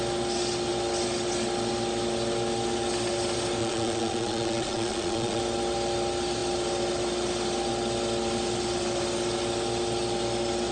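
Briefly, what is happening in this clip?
Small benchtop belt-and-disc sander running steadily with a dust-collection vacuum hose attached, a constant motor hum and whir as small wooden pieces are sanded against the narrow belt.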